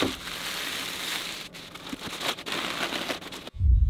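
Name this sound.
paper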